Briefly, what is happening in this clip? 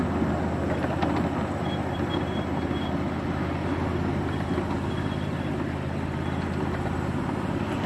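Model trains running on a layout: a steady low rumble and hum.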